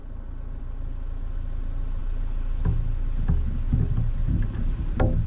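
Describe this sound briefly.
Moke open-top car driving: the engine runs under steady road and wind noise.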